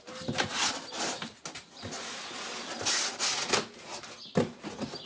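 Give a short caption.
Cardboard shipping box being opened and unpacked: flaps pulled open and rustling, cardboard scraping, and irregular knocks as the packaging is handled.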